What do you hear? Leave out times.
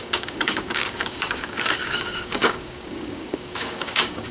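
Irregular plastic clicks and clacks of a Sony SL-100 Betamax VCR's cassette basket and eject mechanism being pushed and worked by hand, in quick clusters with short pauses. The basket is sticking, which the owner puts down to dried-up lubrication and a sticking tape-in switch.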